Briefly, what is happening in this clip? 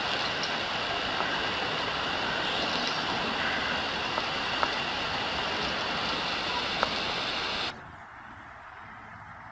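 Steady hiss of water from a garden hose spraying onto grass and wet pavement, with a few faint clicks.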